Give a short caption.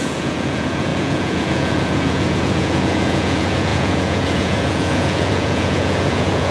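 Freight train passing close by.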